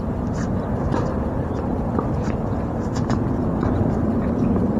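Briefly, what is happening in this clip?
Tennis ball in a doubles rally on a hard court.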